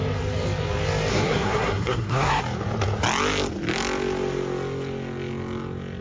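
Off-road race truck engines running and revving, with one truck driving past close by about one and a half to three and a half seconds in, its engine note rising and then falling away.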